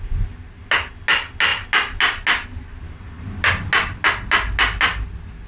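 Carving gouge struck into the wood of a bonsai trunk in two runs of six sharp taps, about three a second, with a short pause between the runs. Each tap cuts away cracked, broken wood to hollow out the trunk.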